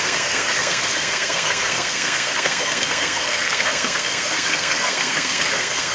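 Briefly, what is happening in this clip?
A small rocky stream running steadily, its water spilling over a low cascade between boulders into a shallow pool.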